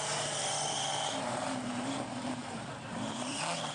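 Ford-engined dune buggy running under load as it climbs a steep sand slope, the engine's pitch rising and falling with the throttle. A sudden sharp noise about three and a half seconds in.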